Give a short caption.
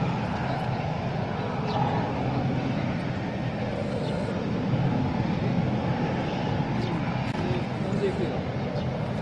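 F-16 fighter jets taxiing with their jet engines running: a steady engine noise that holds level throughout.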